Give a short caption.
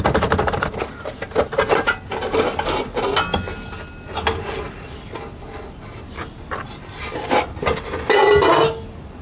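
Sheet-metal blower housing and recoil starter of a Briggs & Stratton 5 hp engine being handled and lifted off by hand.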